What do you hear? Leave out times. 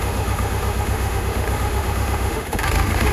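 Forte RD404 mini tractor's KM490BT four-cylinder direct-injection diesel engine running with a steady low rumble.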